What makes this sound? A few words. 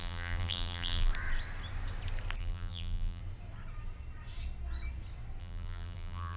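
songbird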